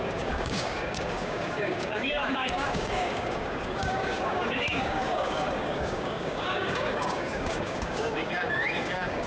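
Boxing arena crowd noise with scattered shouts from the crowd and corners, and several sharp thuds of gloves landing and feet on the ring canvas.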